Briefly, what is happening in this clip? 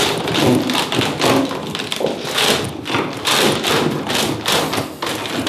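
Irregular knocks, taps and scrapes of wood and tool against a woven chestnut-splint basket as its rim is worked with a punch and other hand tools.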